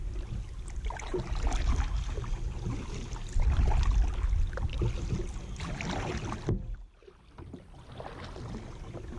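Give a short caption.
Water swishing and splashing around a kayak as it moves down a swift river, over a low rumble of wind on the microphone.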